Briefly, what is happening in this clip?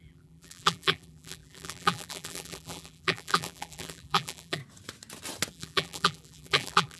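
Watercocks at a decoy cage, giving many short, deep, falling clucking notes. Sharp clicks and wing flaps come throughout as a wild watercock fights the caged decoy through the bars.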